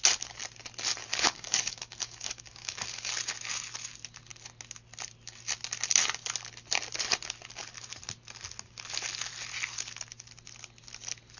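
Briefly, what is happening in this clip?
Foil wrappers of 2015 Panini Prizm football card packs crinkling and tearing as the packs are ripped open and the cards handled, in irregular bursts of rustling with sharp crackles.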